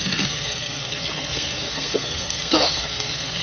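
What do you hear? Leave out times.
Bathroom sink faucet running steadily into the basin, with a few short clicks and knocks.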